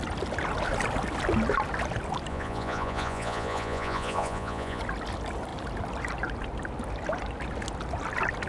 Vltava river ripples amongst stones, Prague, Czechia - Vltava river ripples heard slowly crossfading from above to below water
With normal ears it is rather difficult to hear the river Vltava at Braník as traffic noise from the autobahn on the opposite bank continuously drowns out most smaller sounds including water ripples, rowing boats and kayaks. However at some spots mini waves breaking on stones at the river's edge are audible. This track was recorded simultaneously above (normal mics) and below water level (a hydrophone). At the start ripples and traffic noise are heard, which slowly crossfades into the gloopy, slopy underwater world, where the traffic is no longer audible.